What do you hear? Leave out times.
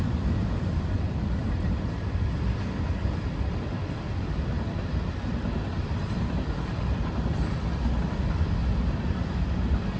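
Manifest freight train of tank cars rolling past, a steady low rumble of wheels on the rails.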